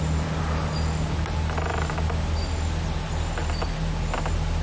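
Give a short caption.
Bulbuls calling at a decoy cage.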